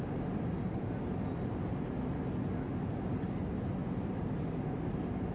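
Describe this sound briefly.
Steady jet engine and airflow noise inside the cabin of an Airbus A380 powered by Rolls-Royce Trent 900 engines.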